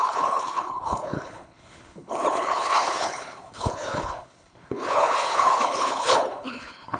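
Steel Swiss trowel scraping across freshly applied gypsum plaster (Unis Teplon) as the wall is levelled, in about five strokes a second or so long with short breaks between.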